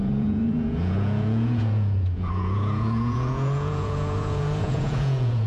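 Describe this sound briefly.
Turbocharged 3800 Series II V6 with a T70 turbo in a 1974 Ford Courier accelerating hard at wide-open throttle, its engine note climbing with the revs alongside a high rising turbo whistle.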